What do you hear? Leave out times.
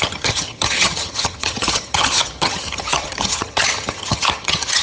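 Playing cards being handled and laid down on a countertop.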